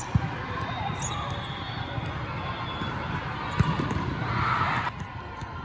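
A volleyball is struck with sharp slaps a few times during a rally, in a large echoing hall full of players' and spectators' voices. Near the end a louder burst of crowd noise cuts off suddenly.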